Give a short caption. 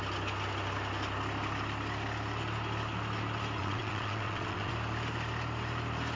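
Farm tractor's diesel engine running steadily while the tractor is driven.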